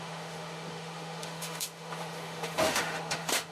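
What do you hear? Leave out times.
Workbench handling sounds: scattered light clicks and knocks of hand tools and copper pieces over a steady low hum.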